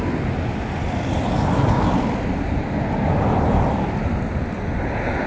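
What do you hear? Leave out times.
Road traffic passing close by: several vehicles, a van among them, go by one after another, each rising and fading.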